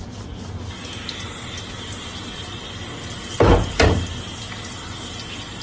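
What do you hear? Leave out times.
Ceramic plates and cutlery clinking and knocking against each other as dishes are washed by hand in a sink, over a tap running.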